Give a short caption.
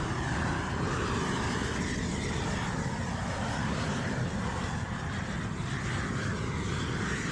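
Gas torch burning with a loud, steady rush, the kind used to melt Izogam bitumen roofing membrane onto a roof.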